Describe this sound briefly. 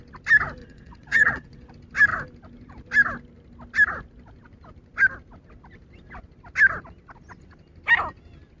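Grey francolin calling.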